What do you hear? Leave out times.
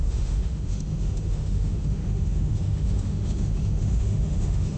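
Jet airliner's landing rollout heard from inside the cabin: a steady, loud low rumble of the wheels on the runway and the engines as the aircraft rolls along after touchdown.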